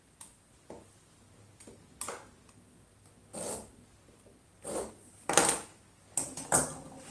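Marking knife scoring lines into a wooden workpiece against a square: a series of short, separate scrapes and light taps. Near the end, hand tools are set down on the wooden bench.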